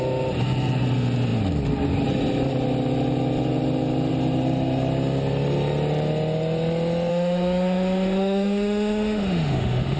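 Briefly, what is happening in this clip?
Sport motorcycle's engine running under way, heard from on the bike.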